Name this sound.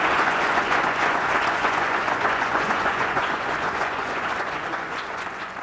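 audience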